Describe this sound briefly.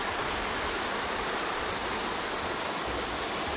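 Mountain stream running over broad flat bedrock slabs, a steady rushing of water.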